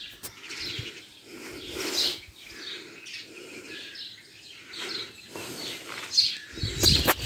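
Small birds chirping, short calls scattered throughout. About six and a half seconds in, a low rumble comes up and grows loudest near the end.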